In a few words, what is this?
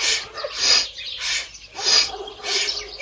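breathing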